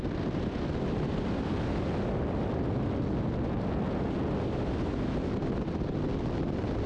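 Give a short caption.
Jet ski running steadily under way, its engine drone mixed with heavy wind rushing over the microphone and water spray at the hull.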